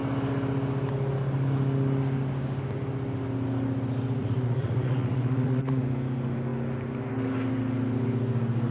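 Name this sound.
road traffic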